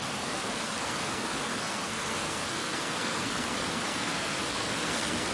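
Small woodland waterfall: a steady rush of falling, splashing water. A faint brief rustle comes about four and a half seconds in.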